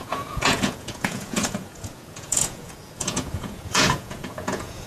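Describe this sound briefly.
Irregular small clicks and taps of a screwdriver, screws and sheet-metal parts being handled while an LCD monitor's power board and steel chassis are taken apart.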